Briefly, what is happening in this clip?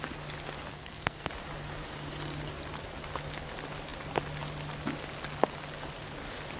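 Steady rain with many irregular sharp ticks, over a steady low hum.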